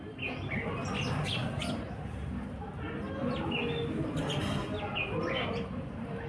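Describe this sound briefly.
A flock of house sparrows chirping, many short high chirps overlapping.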